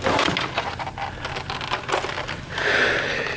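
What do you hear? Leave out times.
Handling noise from plastic Nerf blasters: a scatter of short plastic clicks and knocks with some rustling as a blaster is lifted out and turned over in gloved hands.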